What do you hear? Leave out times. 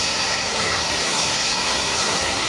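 Rolls-Royce Trent XWB engines of a taxiing Airbus A350 running at low thrust: a steady jet whine with a thin high tone held throughout.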